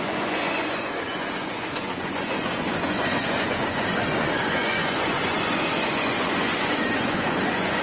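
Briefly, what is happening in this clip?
Freight locomotive air horn sounding two blasts.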